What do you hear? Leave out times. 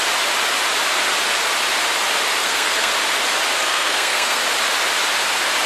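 Miroku Falls, a 30 m cascade where water slides down a rock face in many thin threads, splashing and running over rock below: a steady, even rush, bright and hissy, with little deep rumble.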